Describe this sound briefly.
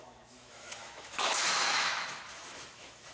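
Sharp impacts of a baseball during pitching and fielding drills, ringing in a hard-walled indoor room. There are four.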